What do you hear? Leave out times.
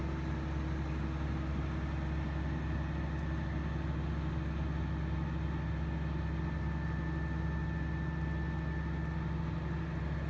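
Tractor engine running steadily, heard from inside the cab, with a constant low drone and a thin steady whine above it.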